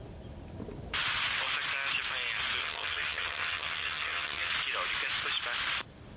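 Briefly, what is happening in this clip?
Air traffic control radio chatter on an airband receiver.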